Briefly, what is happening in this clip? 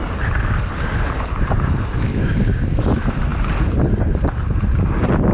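Wind buffeting an action camera's microphone as a mountain bike rides fast down a dirt jump trail, over a steady low rumble of tyres on dirt and frequent short knocks and rattles from the bike.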